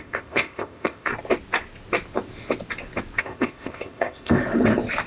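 Eating sounds close to the microphone: chewing and small mouth clicks, about three or four a second, with a short longer burst of noise about four and a half seconds in.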